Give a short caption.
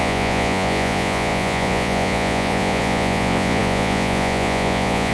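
Electric fan blowing air across a model sail.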